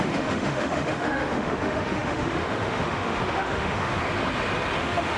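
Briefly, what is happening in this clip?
Old tractor engines running as vintage tractors drive past at close range.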